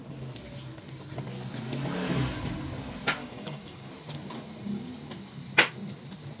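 Hand-eating sounds: fingers mixing and scooping rice on a glass plate, with chewing and a few sharp clicks and taps, the loudest about five and a half seconds in. Underneath is a low rumble that swells and fades about two seconds in.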